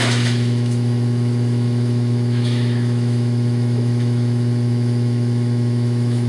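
Steady low electrical mains hum, with a brief rustle of paper right at the start.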